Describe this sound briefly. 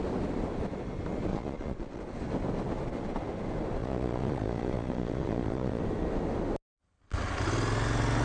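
Motorcycle on the move.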